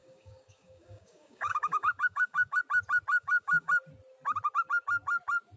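Zebra dove singing: a fast run of short, clipped cooing notes, about six a second, beginning about one and a half seconds in, then a second, shorter run about four and a half seconds in.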